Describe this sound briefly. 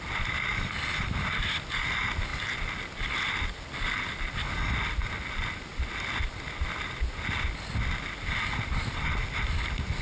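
Skis turning through deep powder snow.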